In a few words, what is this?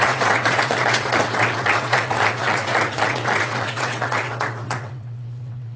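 applause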